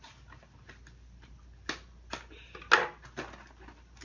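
Cardboard toy packaging being pulled and torn away by hand: a few sharp crackling snaps, the loudest about three seconds in.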